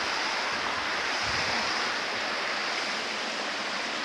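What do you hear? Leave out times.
Creek water rushing over rock slabs in a small cascade, a steady loud hiss.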